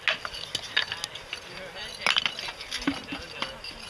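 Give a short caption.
Loose flat stone slabs clinking and knocking as rubble is lifted and set down.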